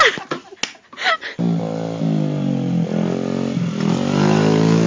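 A few knocks and short bits of voice, then, starting abruptly about one and a half seconds in, a minibike's small engine running at a steady pitch that rises a little and falls back.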